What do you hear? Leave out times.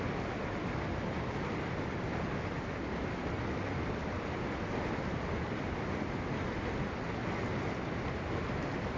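Small mountain creek rushing over rocks, a steady, even water noise.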